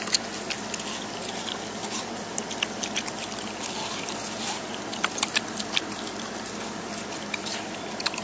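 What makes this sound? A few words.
dog chewing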